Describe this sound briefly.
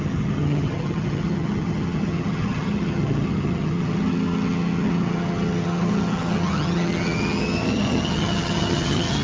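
Superstock pulling tractor's engine running flat out under load on a tractor pull.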